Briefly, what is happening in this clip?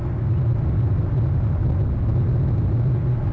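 A steady low rumble throughout.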